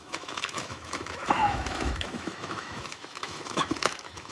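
Plastic wrappers of basketball trading-card packs crinkling, with scattered light clicks and taps, as the packs are handled and sorted by hand.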